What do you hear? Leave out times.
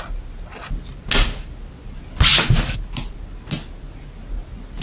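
Lego Technic plastic parts clicking as pins, axles and beams are pressed together by hand.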